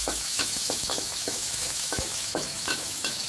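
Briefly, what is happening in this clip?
Chopped garlic sizzling in hot oil in a wok, stirred with a metal spatula.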